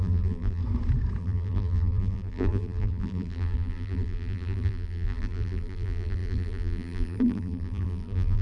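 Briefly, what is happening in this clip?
Mountain bike riding over a dirt forest trail: a steady low rumble of knobby tyres and bike movement, with a few sharp knocks from bumps.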